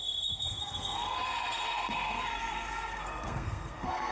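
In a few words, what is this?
whistle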